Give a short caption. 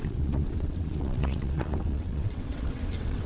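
Steady wind rumble on the microphone of a camera riding on a moving mountain bike, with many short, scattered clicks and crunches from the tyres on the wet dirt road and the rattling bike.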